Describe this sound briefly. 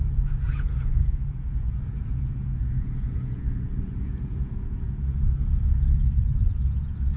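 Wind buffeting the microphone as a loud, irregular low rumble.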